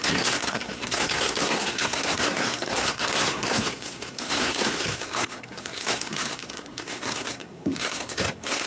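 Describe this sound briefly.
Thin plastic cling wrap and a zip-top freezer bag crinkling and rustling as hands fold the film around raw pork slices and press the bag flat.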